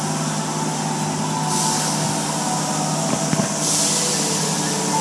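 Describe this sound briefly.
Automatic car wash heard from inside the car: a steady machinery hum with water spray hissing against the windows.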